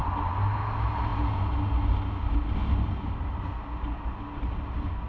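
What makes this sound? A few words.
motorbike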